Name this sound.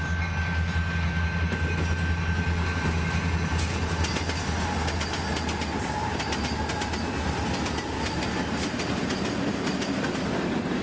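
freight train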